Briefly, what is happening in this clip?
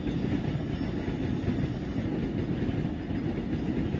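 A goods train of covered box wagons running past, its wheels clattering steadily over the rails.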